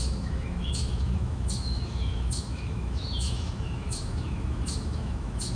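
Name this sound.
chipmunk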